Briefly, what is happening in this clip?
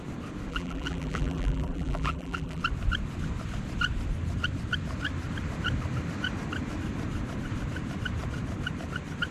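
Bow drill on a driftwood fire set being worked hard: the spindle rubs and squeaks with each stroke of the bow in a quick regular rhythm.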